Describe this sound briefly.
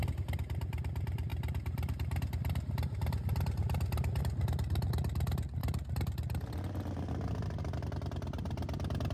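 Harley-Davidson Twin Cam 88 V-twin with S&S 585 cams running loud through Vance & Hines Short Shots exhaust.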